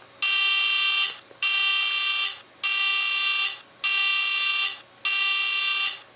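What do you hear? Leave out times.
Cell phone ringing with a ringtone cut from a recording of a Dover elevator's buzz.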